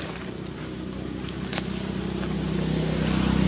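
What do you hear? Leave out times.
A motor engine passing by.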